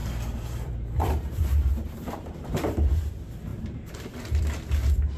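Cardboard boxes and packing being handled and shifted, with rustling and a few sharp knocks, the clearest about one and two and a half seconds in.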